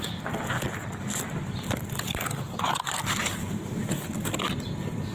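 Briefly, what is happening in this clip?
Dry grass of a small bird's nest and shrub leaves rustling and crackling as a hand parts them close to the microphone, with about half a dozen sharp clicks of handling scattered through.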